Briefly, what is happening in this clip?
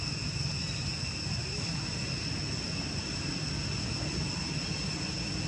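Steady background noise.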